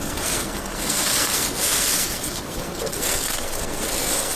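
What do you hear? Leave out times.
Foliage and pine needles rustling as a branch is worked by hand into a dense flower arrangement. There are a few sharp clicks of twigs and stems.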